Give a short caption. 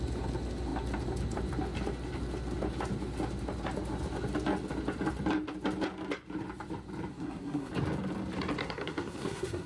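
Weima WL4 single-shaft wood waste grinder running with a steady machine drone and scattered knocks.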